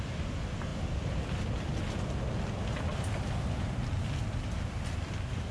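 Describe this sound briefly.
Heavy surf breaking on the shore in a steady low rumble, mixed with wind buffeting the microphone. Scattered light clicks and knocks from debris being handled sound through it.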